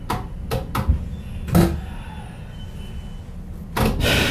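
Inside a Kintetsu 22000 series ACE train car at the end of its run: a low rumble with scattered clicks and knocks, the sharpest about one and a half seconds in, then a brief burst of hissing about three and a half seconds in.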